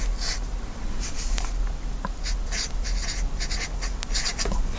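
Felt-tip marker drawing on paper: a string of short strokes as an arrow is drawn and a word is lettered.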